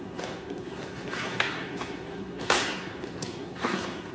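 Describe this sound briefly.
Sharp snaps of a taekwondo uniform (dobok) and thuds of bare feet on foam mats as a form's strikes and kicks are performed: several separate hits.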